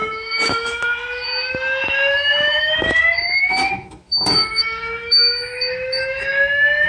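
Fire alarm evacuation tone from a wall speaker: a slow rising 'whoop' that sweeps upward for about four seconds, breaks off about four seconds in, and starts again. A few sharp clicks and a knock near the end are heard alongside it.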